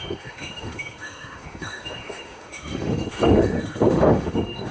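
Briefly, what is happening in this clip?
Two chow chows play-growling as they wrestle, in rough bursts.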